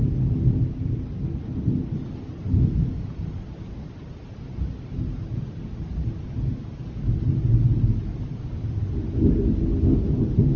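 Thunder rumbling in a severe thunderstorm. It starts suddenly and swells and fades several times, loudest about half a second in and again around seven and a half to nine and a half seconds in.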